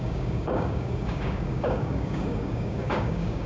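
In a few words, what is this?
knock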